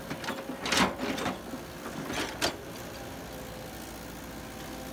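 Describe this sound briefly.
Caterpillar E120B hydraulic excavator's diesel engine running steadily while it clears brush.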